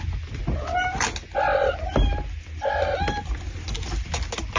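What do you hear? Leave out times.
Five-week-old kittens meowing.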